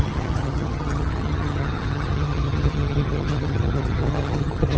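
Ford F450's Power Stroke V8 turbo diesel running with the PTO engaged, driving the hydraulics of the raised Altec telescopic boom, with a steady hum. Wind rumbles on the microphone.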